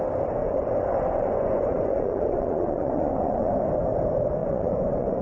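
Steady, unbroken roar of a large explosion's rumble, with no separate blasts.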